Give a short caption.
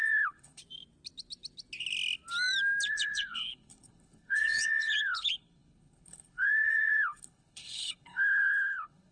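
Asian pied starling calling: bursts of rapid, clicky chatter and trills.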